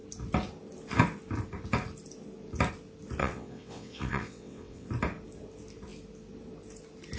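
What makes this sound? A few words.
food mixing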